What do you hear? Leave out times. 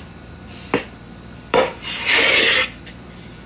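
Flour being tipped and scraped out of a plastic bowl into a stand mixer's stainless steel bowl.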